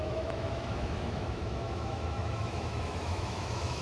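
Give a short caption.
CBTU Série 1000 electric multiple unit accelerating away from the platform.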